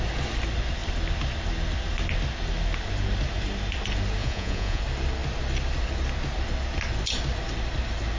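A few light clicks as a small precision screwdriver drives a screw into a plastic model part, the sharpest one about seven seconds in, over a steady low hum.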